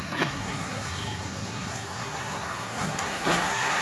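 Steady low background hum with a faint even hiss of ambient noise, and a brief low bump about three and a half seconds in.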